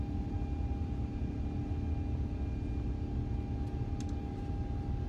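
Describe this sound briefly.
Airbus A350's Rolls-Royce Trent XWB turbofan engines spooling up for takeoff, heard from inside the cabin.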